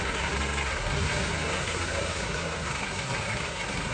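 Passenger jeepney's engine idling steadily.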